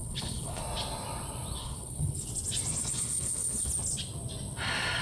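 Forest ambience with a rapid series of high, evenly spaced chirps, about seven a second, running from about two seconds in to about four seconds in, over a steady background hiss. A soft breathy rush comes near the end.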